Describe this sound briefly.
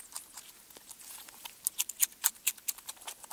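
Eating: crunching bites and chewing of raw green vegetables, with irregular sharp clicks throughout and a metal spoon scraping a bowl of rice.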